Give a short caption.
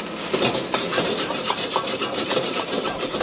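A steel ladle scraping fast against a wok as fried rice is stirred and tossed.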